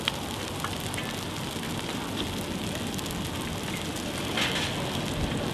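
Grass and brush fire crackling: a steady hiss of burning vegetation full of small pops, with one sharper pop near the start.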